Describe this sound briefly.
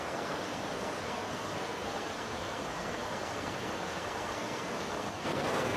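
Waterfall water rushing in a steady roar-like hiss, with no rhythm or pitch.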